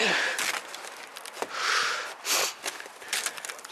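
Knocks, scrapes and rustling of climbing over corrugated metal roof sheeting and gripping a metal bar, with two sharper knocks about one and a half seconds in and near three and a half seconds.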